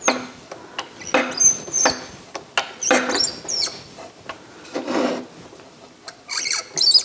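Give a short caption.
A quarter-28 bottoming tap is being turned by hand into a small part on a mini lathe, cutting threads in short strokes.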